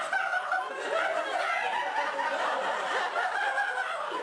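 Audience laughing, many voices chuckling and laughing together without a break.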